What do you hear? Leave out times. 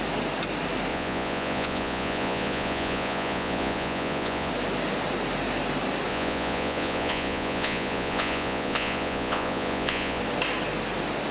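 Small screw oil press and mill machinery running steadily.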